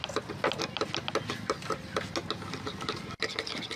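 Metal spoon clinking and scraping against a ceramic bowl while stirring a sauce, in quick, irregular clicks, several a second.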